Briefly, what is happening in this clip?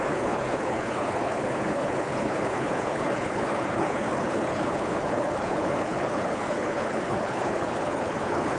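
Gallus Labelfire hybrid UV inkjet label press running a print job: a steady, loud mechanical noise.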